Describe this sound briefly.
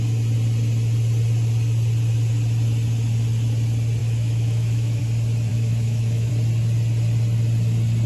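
Steady drone of a twin-engine Beechcraft's piston engines and propellers at cruise power, heard inside the cockpit, with a strong, unchanging low hum over a constant rush of noise.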